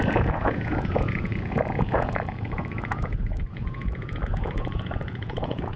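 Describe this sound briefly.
Motorcycle engines running on the move, with wind buffeting the microphone and a wailing tone that rises and falls over and over, like a siren.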